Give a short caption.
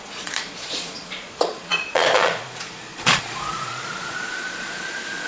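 Cooking utensils clinking and knocking against a wok and small bowls: scattered sharp clinks.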